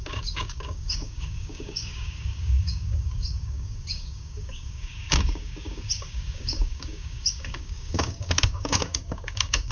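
Screw-on hose chuck of a portable air compressor being turned by hand onto a Schrader valve, giving short squeaks about every half second and a sharp click about halfway. Near the end comes a quick run of plastic clicks and knocks as the compressor is handled against the blaster's stock.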